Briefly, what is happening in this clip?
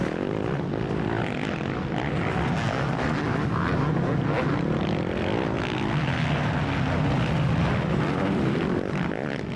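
Motocross bike engines running hard, revving up and falling off as the bikes race past on the dirt track.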